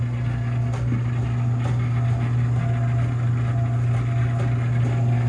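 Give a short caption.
Homemade quail plucker running empty: an old garage door opener motor spinning a plate of rubber plucker fingers in a plastic 5-gallon bucket, giving a steady low hum.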